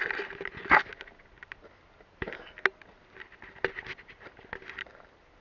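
Footsteps on gravel: irregular crunches and sharp clicks about once a second, the loudest about half a second in.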